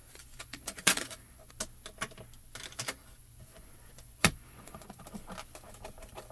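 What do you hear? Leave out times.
Rapid light taps and small plastic clicks of an ink pad being dabbed onto a clear acrylic stamp and the stamp being handled.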